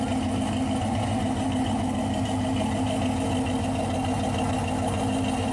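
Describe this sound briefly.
Hot-rodded Chevy II Nova's engine idling with a steady, low rumble.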